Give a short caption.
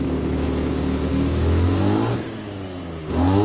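Maruyama AC32SA 32cc two-stroke brush cutter engine running at a steady high speed with a sharp, crisp note.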